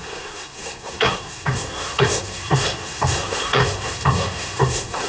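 Colchester Student lathe collet chuck turned by hand, giving a run of light metal clicks, about two a second.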